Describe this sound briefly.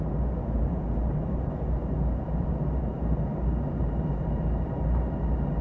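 Onboard sound of a local train pulling away from a station and accelerating: a steady running rumble.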